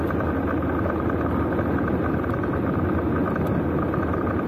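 Onboard sound of a Honda Africa Twin adventure motorcycle riding a gravel dirt road: the parallel-twin engine runs steadily at cruising speed, mixed with wind rush over the camera.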